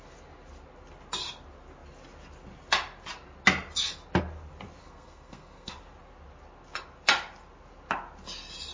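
Metal spoon clinking and scraping against a ceramic bowl as bibimbap is mixed, in irregular knocks with a couple of heavier ones near the middle.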